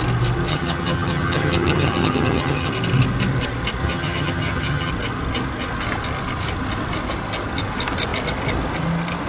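Display turntable turning, its drive giving fast light ticks, about seven a second, over a low steady hum; the ticks thin out midway and stop near the end.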